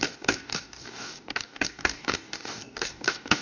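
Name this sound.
stirring utensil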